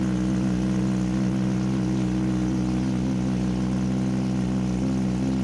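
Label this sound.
motorcycle exhaust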